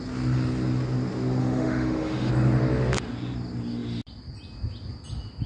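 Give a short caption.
A motor vehicle's engine runs with a steady low hum that grows louder.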